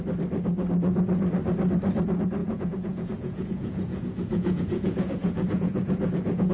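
Narrow-gauge steam locomotive hauling a train, its exhaust beating in quick, regular chuffs.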